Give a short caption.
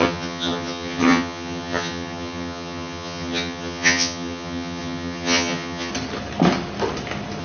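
A person eating rice and chicken curry by hand from a steel plate: close-up chewing and mouth sounds mixed with scattered small clicks and scrapes of fingers and food against the metal plate.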